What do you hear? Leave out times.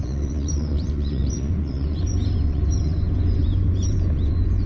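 A domestic cat purring steadily, very close to the microphone.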